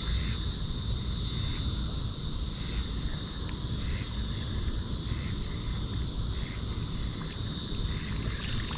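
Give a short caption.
Steady, high-pitched chorus of insects, crickets or similar, running without a break over a low rumble.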